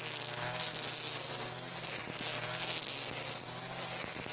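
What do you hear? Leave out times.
Two-stroke brush cutter with a nylon-line trimmer head running at high speed and cutting grass, a steady buzz whose pitch dips and rises slightly as the line bites into the grass.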